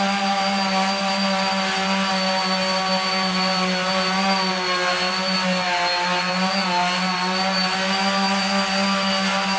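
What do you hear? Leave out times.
Handheld electric detail sander running steadily, sanding black paint off a metal front door. Its motor hum dips slightly in pitch a couple of times.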